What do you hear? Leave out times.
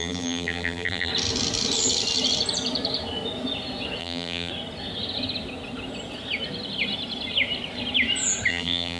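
Morning bird chorus led by singing nightingales: varied phrases of whistles, trills and clicking notes.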